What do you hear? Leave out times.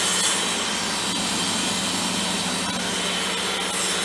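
Table saw running steadily while its blade cuts a shallow slot across an 18 mm plywood panel pushed over it on a crosscut sled, pass after pass, to clear a 10 mm deep dado.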